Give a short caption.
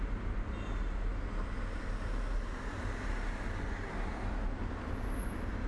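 Road noise inside a moving car's cabin.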